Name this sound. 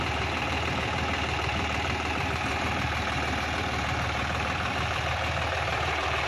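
tractor engine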